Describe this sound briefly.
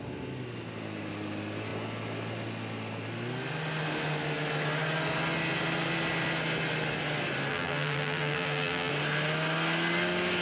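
Polaris 550 snowmobile's two-stroke engine running under way.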